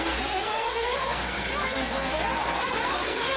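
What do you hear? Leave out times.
Several radio-controlled 4x4 off-road buggies' small nitro engines racing at once, each revving up and down on and off the throttle, so their high pitches swoop and overlap.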